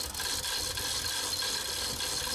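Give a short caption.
Ratchet mechanism clicking rapidly in short bursts.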